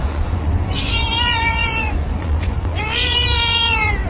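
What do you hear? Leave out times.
Cat meowing.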